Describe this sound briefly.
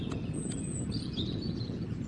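Shallow river flowing steadily, a constant rushing hiss of water.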